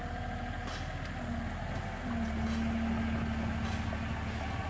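IHI IS-30GX mini excavator's diesel engine running under load while the boom, arm and swing are worked, a steady drone that grows a little louder about two seconds in.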